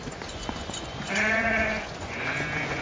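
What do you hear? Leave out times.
Sheep bleating: several calls.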